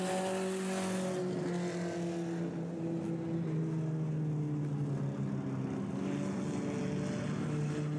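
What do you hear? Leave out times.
Several four-cylinder mini stock race cars running hard around a dirt oval.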